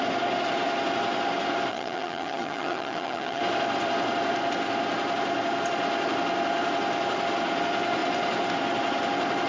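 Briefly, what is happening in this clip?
Metal lathe running steadily while a carbide insert tool takes a roughing cut along a metal shaft: a constant machine whine with one strong clear tone over a hum and the hiss of cutting.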